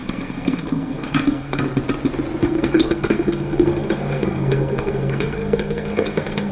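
Thick, frothy eggnog pouring from a stainless steel bowl into a glass pitcher: a steady stream of liquid filling the pitcher, dotted with many small clicks and pops.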